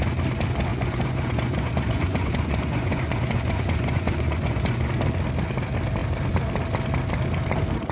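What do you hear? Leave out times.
Bamfords single-cylinder stationary engine running steadily.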